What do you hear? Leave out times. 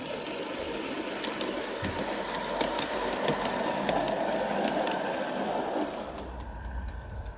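Pair of Accucraft County Donegal model railcars running on garden railway track.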